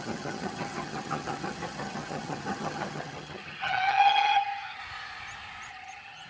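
Great Western Manor-class 4-6-0 steam locomotive working, its exhaust beating in a fast steady rhythm. About three and a half seconds in comes one short, loud blast of the engine's steam whistle, just under a second long, and then only faint distant running.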